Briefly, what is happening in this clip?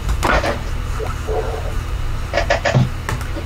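Trading cards being flipped through and handled by hand.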